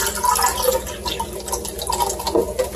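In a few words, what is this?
pouring liquid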